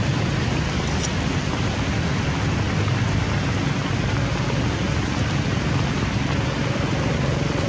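Steady rain falling on forest leaves, an even hiss without a break.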